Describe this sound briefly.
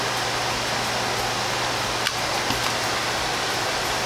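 Steady mechanical room hum, with a few light clicks of plastic 2x2 cube pieces being fitted together.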